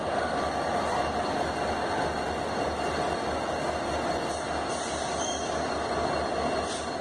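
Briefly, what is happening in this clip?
Indian Railways locomotive running steadily, with a low rhythmic throb.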